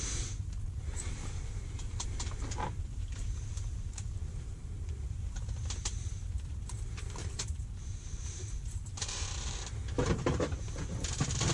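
Short clicks, creaks and rustles of a fish being unhooked by hand with pliers, over a steady low rumble.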